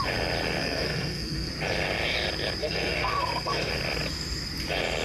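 Kingfisher nestlings giving repeated harsh, rasping begging calls, each lasting about half a second to a second, with a few short whistled notes between them.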